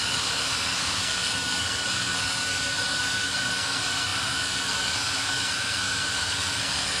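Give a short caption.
A machine engine running steadily at constant speed, with a high whine above it that rises slowly in pitch.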